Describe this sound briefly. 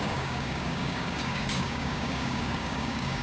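Wood-Mizer LX55 portable band sawmill running. The engine hums steadily throughout.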